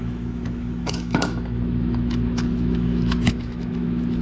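Pliers tightening the handle nut on a Johnson 100A spincast reel: several sharp metal clicks and a brief squeak, over a steady low hum.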